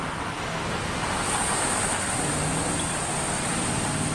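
City road traffic: a steady rumble of passing vehicles, with a thin, high, steady whine that comes in about one and a half seconds in.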